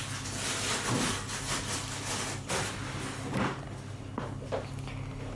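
A few short clicks and knocks, the loudest near the middle, over a faint steady hiss, from fingers handling and picking at the shell of a small Hatchimals CollEGGtibles toy egg.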